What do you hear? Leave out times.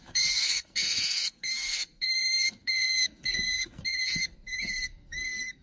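Kestrel chicks begging shrilly as an adult lands in the nest box.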